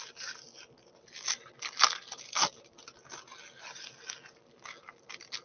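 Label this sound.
foil wrapper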